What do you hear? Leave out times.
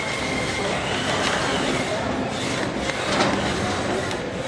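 Small remote-controlled combat robots' electric motors whirring steadily during a fight.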